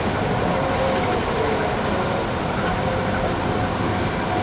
Berlin, Stralau - waterplane lift off
Berlin Stralau, Spree river bank ambience, various traffic: waterplane starting, joggers, bikers, boats